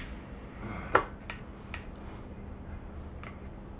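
Metal spatula clicking against a metal pie pan as a cooked salmon fillet is worked off its skin: five or so sharp clicks, the loudest about a second in.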